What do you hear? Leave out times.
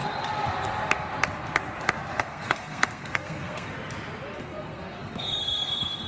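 Echoing din of an indoor volleyball hall: many voices, with short high whistles several times.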